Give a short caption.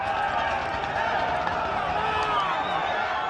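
Football crowd noise: many indistinct voices shouting and calling over one another during play, with no single clear speaker.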